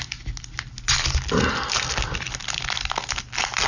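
Foil-lined trading-card pack crinkling in the hands and being torn open across the top, the sharpest tear about a second in.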